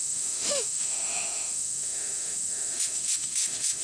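Hand trigger spray bottle squirting water in about seven quick hissing spurts, about four a second, starting over halfway in, rinsing dirt off a freshly dug silver dime. A steady high cricket-like trill runs underneath.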